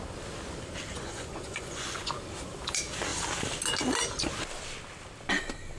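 Metal tongs and chopsticks clicking and scraping against bowls, plates and a pot, in scattered light clinks with a few sharper ticks.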